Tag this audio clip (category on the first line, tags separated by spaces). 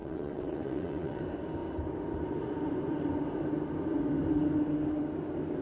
Sound effects > Vehicles
field-recording Tampere tram